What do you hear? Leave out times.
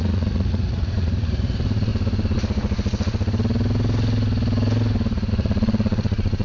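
ATV engine running steadily at low speed, its pitch shifting a little with the throttle.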